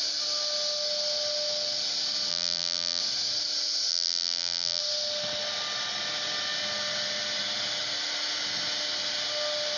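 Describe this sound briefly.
CNC router spindle carving grooves into a wooden door panel: a steady high-pitched whine and hiss of the cutter in the wood, with short steady tones coming and going as the head moves.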